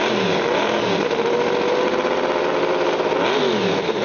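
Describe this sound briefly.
An engine revving hard in repeated quick blips, its pitch rising and falling over and over.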